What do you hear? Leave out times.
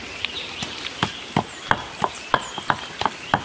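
Wood fire crackling and hissing under a clay cooking pot.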